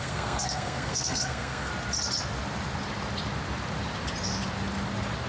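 Small birds chirping faintly: a few short, high chirps about a second apart, over a low steady hum.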